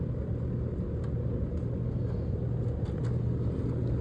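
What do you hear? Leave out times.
Air-conditioning condensing unit running: a steady low hum from the compressor with fan rumble, and a few faint clicks over it.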